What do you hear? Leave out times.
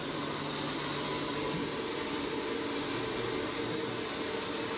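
Hand-held hair dryer blowing steadily while a customer's long hair is blow-dried.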